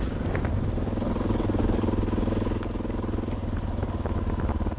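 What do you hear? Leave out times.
Suzuki DR650's single-cylinder four-stroke engine running under way on a gravel track, its note falling and rising with the throttle.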